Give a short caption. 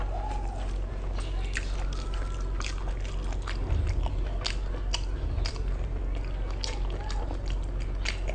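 Close-up mouth sounds of a person chewing and biting mouthfuls of rice with mutton lung curry, with many small wet clicks and smacks.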